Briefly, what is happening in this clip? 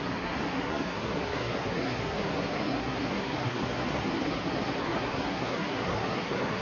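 Ocean surf.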